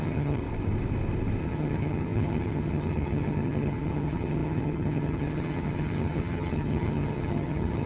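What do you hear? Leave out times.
Harley-Davidson Sportster's air-cooled V-twin engine running at highway cruising speed, with heavy wind rush over the mounted microphone.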